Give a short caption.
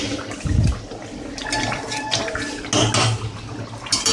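Metal spatula stirring a watery chicken and potato curry in a metal kadai: scraping and sharp, irregular clicks and knocks of metal on the pan, with the gravy sloshing.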